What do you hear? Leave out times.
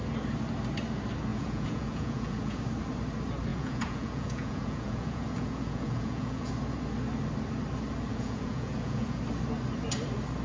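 A steady low hum runs throughout, with scattered light clicks and taps from the metal bows of a truck-bed soft top being handled and fitted.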